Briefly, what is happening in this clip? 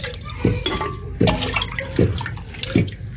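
Water splashing and sloshing in a metal basin as salted dried fish is rinsed and worked by hand.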